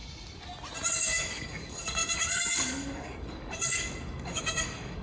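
Newborn Pygmy–Nigerian Dwarf cross goat kid bleating, about four short, high-pitched bleats.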